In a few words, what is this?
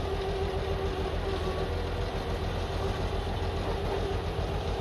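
motor grader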